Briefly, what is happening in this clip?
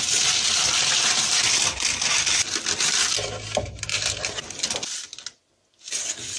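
Baking paper rustling and crinkling as it is handled and laid into a plastic storage box, in several spells with quiet gaps between.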